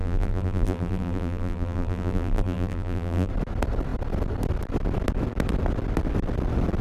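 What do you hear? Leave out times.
Steady wind rush on the microphone over the 2017 Harley-Davidson Road Glide Special's Milwaukee-Eight V-twin running at freeway speed. The noise is loud and unbroken, heaviest in the low end.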